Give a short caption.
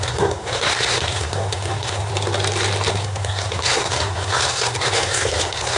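Thin clear plastic bag crinkling and rustling in irregular bursts as it is handled and opened to take out a refillable ink cartridge.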